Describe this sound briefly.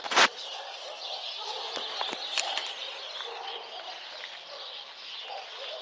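Birds chirping over a steady outdoor hiss, with three sharp clicks.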